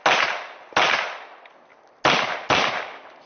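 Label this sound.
pistol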